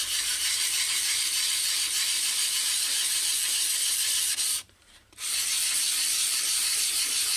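600-grit wet-and-dry sandpaper on a sanding block rubbed back and forth over the wet painted shell of a motorcycle helmet: a steady scratchy hiss that stops for about half a second a little after four and a half seconds in, then carries on. The sanding is flatting out a small chip in the paint and clear coat.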